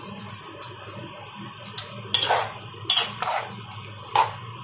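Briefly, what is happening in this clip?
Flat metal spatula stirring thick chicken curry in an aluminium pot, scraping and clinking against the pot's sides and bottom about half a dozen times.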